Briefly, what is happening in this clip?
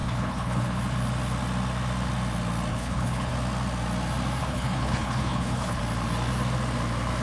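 JCB 3DX backhoe loader's diesel engine running steadily under load while it pushes soil with its front bucket.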